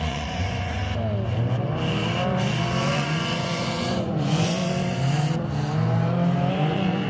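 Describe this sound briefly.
Engines of several battered old cars in a wreck race, revving hard on a dirt track. Their pitches keep rising and falling and overlapping as the cars accelerate, lift off and pass.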